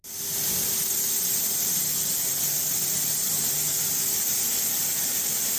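Chiron FZ12 W vertical machining center running under power: a steady hum with a strong hiss, starting abruptly a third of half a second in.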